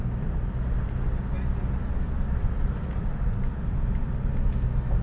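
Steady low drone of a van's engine and tyres on a concrete road, heard from inside the moving van's cabin.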